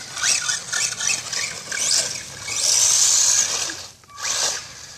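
Redcat Piranha RC truck's motor whining in repeated bursts of throttle, the pitch rising and falling, loudest and longest about three seconds in. The truck is running on bald slick tyres that get little grip.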